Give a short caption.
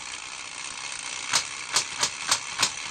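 Battery-powered toy running: its small electric motor and plastic gears whir steadily.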